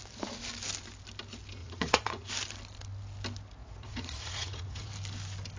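Footsteps crunching and crinkling through dry fallen leaves, in irregular crackles close to the microphone; the mower engine is not running.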